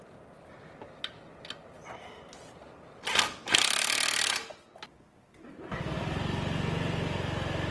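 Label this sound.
impact driver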